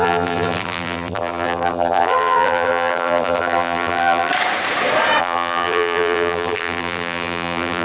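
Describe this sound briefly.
Spectators at an ice rink yelling and cheering during a youth hockey game, several long held shouts rising and falling. Scattered sharp knocks of sticks and puck on ice and boards come through between the shouts.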